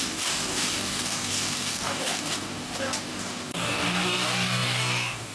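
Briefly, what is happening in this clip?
Aluminium foil crinkling as a burger is wrapped, over a steady machine hum of a busy kitchen with background voices.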